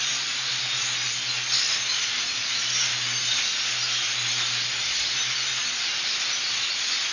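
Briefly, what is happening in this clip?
Continuous chatter of a large migrating flock of birds passing over the treetops: many calls blending into a steady hiss-like wash, with sharper single calls standing out now and then.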